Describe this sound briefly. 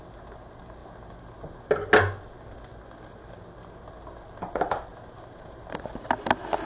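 Irregular knocks and clatters, about a dozen in scattered clusters, from a handheld camera and kitchen items being handled and set down on a counter, over a faint steady hiss.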